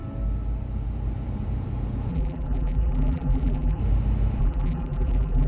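Steady low rumble of a car's engine and road noise heard from inside the cabin while moving slowly in traffic.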